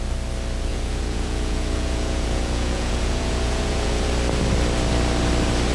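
Heavy loader's engine running at a steady speed under an even hiss.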